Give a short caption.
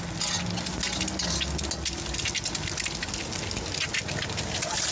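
Food sizzling in a hot steel wok while a metal spatula stirs and scrapes it, with frequent sharp clanks of metal on metal over a steady frying hiss.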